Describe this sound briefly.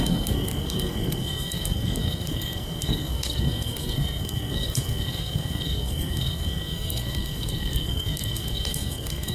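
Campfire crackling under a steady chorus of chirping crickets.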